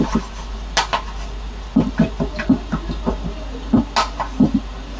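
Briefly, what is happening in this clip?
Paintbrush being rinsed in a water pot: scattered light clicks and knocks of the brush against the pot, with one louder knock late on.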